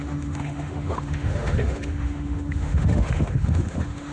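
Water sloshing and splashing as a large sturgeon swims and turns in shallow water, with a louder splashing burst about two and a half seconds in. A steady low motor hum runs underneath and drops out briefly twice.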